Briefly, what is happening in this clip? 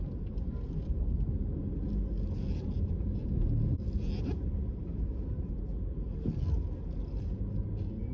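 A car driving slowly, with a steady low engine and road rumble.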